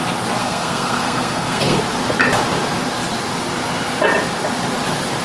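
Concrete blocks being set down one on another as weights on a wooden tofu press. They knock together in four short clacks: two close together about one and a half seconds in, one near the middle and one near the end. A steady hiss of background noise runs underneath.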